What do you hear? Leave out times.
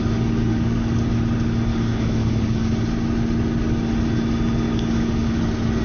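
Combine harvester running steadily under load while harvesting: a constant, loud drone of engine and threshing machinery with a deep steady hum.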